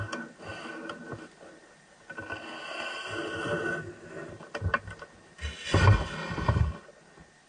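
Knocks, scrapes and heavy thumps picked up underwater by the camera as a large shark bumps and rubs against the baited camera rig and its bait arm, stirring up the sand. Scattered knocks come early, and a cluster of loud thumps comes about five and a half seconds in.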